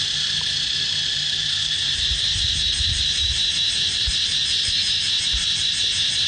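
Steady, high-pitched chirring of insects, with a few low bumps on the microphone partway through.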